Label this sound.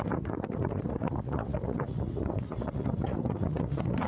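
wind noise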